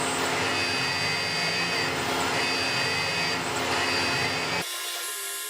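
CNC milling machine cutting brass with a small end mill: a steady machine whir with thin, high whining tones. About four and a half seconds in, the sound suddenly drops in level and loses its low end, carrying on thinner and quieter.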